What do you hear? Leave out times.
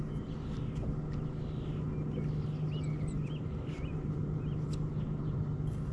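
Steady low hum of a bass boat's electric trolling motor. Scattered short, high, curling chirps and a few light clicks sound over it.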